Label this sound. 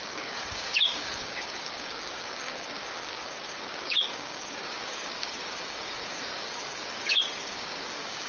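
insect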